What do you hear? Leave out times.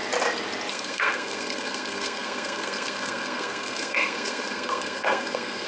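Spoon scraping and knocking against a metal mixing bowl and a pan while ground-meat filling is scooped out and spread: scattered clicks and clinks.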